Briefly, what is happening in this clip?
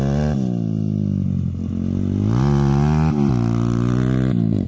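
Single-cylinder four-stroke engine of a modified TVS Apache RTR 160 dirt bike with an aftermarket silencer, revving up and down through the gears as it is ridden.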